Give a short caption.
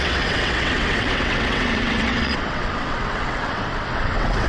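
City street traffic: double-decker buses and cars running past on the road.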